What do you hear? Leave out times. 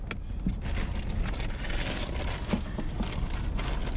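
A paper fast-food bag crinkling and rustling with many small crackles as it is grabbed, opened and held to the mouth by someone hyperventilating.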